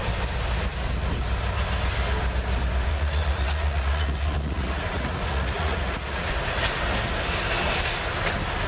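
Freight train's tank cars and covered hoppers rolling past, a steady low rumble with the clicking of wheels over rail joints. The rumble is heaviest in the first half.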